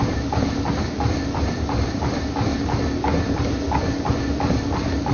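Running footfalls pounding a treadmill belt at about three steps a second, over the steady hum of the treadmill's motor.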